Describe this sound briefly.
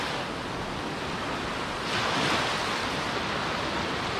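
Small waves breaking and washing up on a sand beach.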